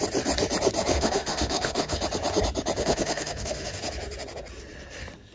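A wooden graphite pencil scratching back and forth on paper in quick hatching strokes, several a second, as an area is shaded in. The strokes get quieter and die away near the end.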